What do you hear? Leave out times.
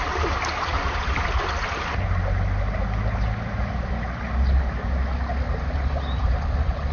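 Small stream trickling, with a low wind rumble on the microphone.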